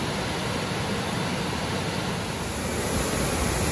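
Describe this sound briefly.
Waterfall pouring into a pool and a rocky creek rushing over stones.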